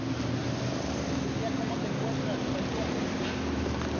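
Engines of an SUV and a minivan running as they creep slowly past at walking pace. A crowd of reporters' voices is mixed faintly with the steady engine noise.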